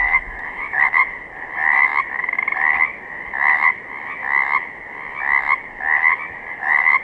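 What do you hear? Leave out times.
Pacific chorus frogs (Pacific tree frogs, Pseudacris regilla) calling.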